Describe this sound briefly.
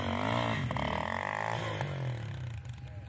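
Quad bike engine revving hard, its pitch swinging up and down as it is ridden over sand dunes.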